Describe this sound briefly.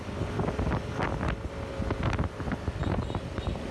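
Heavy wind buffeting on the microphone of a Yamaha scooter riding at about 55–60 km/h, coming in uneven gusts throughout.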